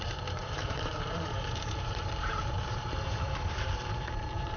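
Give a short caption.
Traxxas TRX-4 RC crawler's electric motor and geared drivetrain whining at a steady pitch as it crawls slowly, with small clicks and crunches from the tyres working over loose rock and a low rumble underneath.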